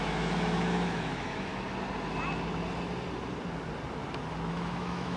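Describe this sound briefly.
City street traffic.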